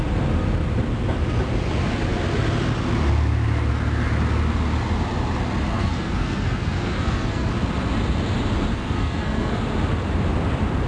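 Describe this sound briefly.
Loaded railroad flatcars rolling past at speed: a steady rumble of steel wheels on rail.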